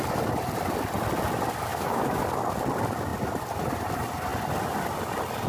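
Wind buffeting the microphone on a moving vehicle, with a rumble of engine and road noise underneath.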